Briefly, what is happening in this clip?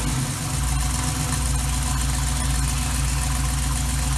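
Small-block Chevy 350 V8 in a hot rod running at idle through short open exhaust pipes, a steady low note.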